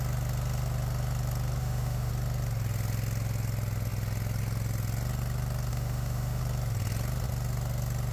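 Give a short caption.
The Kohler 27 hp Command Pro V-twin engine of a Boxer 427 mini skid loader running steadily.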